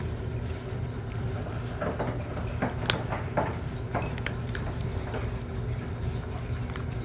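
Bengal cats crunching dry kibble from their bowls: scattered small clicks and crunches, thickest about two to four seconds in, over a steady low hum.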